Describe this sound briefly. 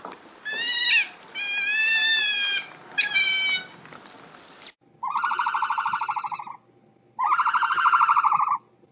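A run of animal calls. First come repeated high, wavering cries.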